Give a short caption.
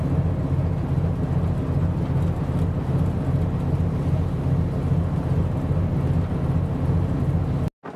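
Strong wind buffeting the microphone, a heavy low rumble over the hiss of a choppy sea.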